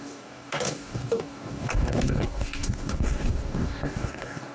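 Hard plastic knocks, clicks and rattles as a 3D printer's plastic top is handled and set down, with a dense cluster of them and a few low thumps in the middle.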